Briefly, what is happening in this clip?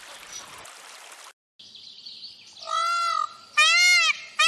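Indian peafowl (peacock) calling.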